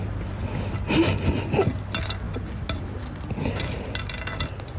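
French fries being picked up and shifted on a ceramic plate: irregular scraping and rubbing with a few sharp clicks of fingers and fries against the plate.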